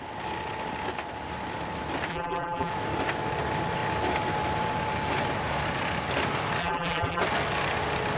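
Vintage Massey Harris 701 baler's own independent engine running steadily alongside its tractor, with a steady whine and a faint regular knock about once a second.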